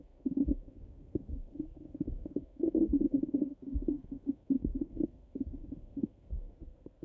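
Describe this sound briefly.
Bowel sounds of a full stomach heard through a stethoscope: irregular low gurgles and short clicks come and go.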